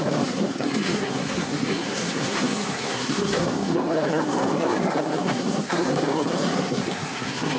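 Freight train's container wagons rolling past on the rail line, wheels clicking now and then, the tail end going by and the sound thinning near the end; wind buffets the microphone throughout.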